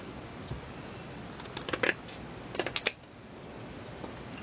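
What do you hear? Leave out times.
Scissors cutting off the excess from a craft-foam crayon sign: two quick clusters of sharp snips.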